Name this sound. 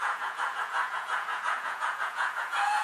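model locomotive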